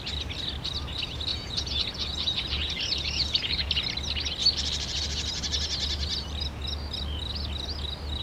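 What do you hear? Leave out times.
Small birds chirping and twittering, many short calls, with a steady high whine and a low hum underneath.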